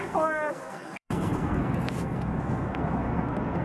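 A voice calls out briefly. After a sudden cut, steady outdoor city traffic noise takes over, a constant low rumble with no distinct events.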